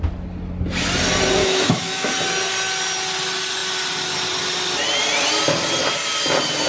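Cordless drill with a 1/8-inch bit boring mounting holes through a van floor. The motor starts running about half a second in and whines steadily, with a brief rise in pitch near the end.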